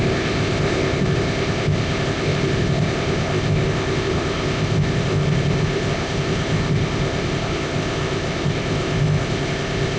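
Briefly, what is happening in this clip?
Tower air fryer oven running: the steady hum and air rush of its fan, without change.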